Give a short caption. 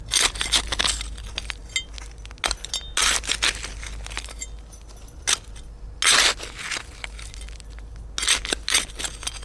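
Hand trowel digging.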